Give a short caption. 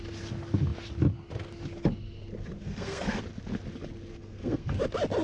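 Yamaha 115 outboard motor running steadily under a string of zipping, rustling and scraping sounds as an insulated fish bag is opened and fish are handled on the fibreglass deck.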